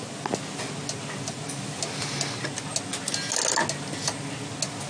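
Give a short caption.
Steady ticking of a weight-driven carved cuckoo clock's movement.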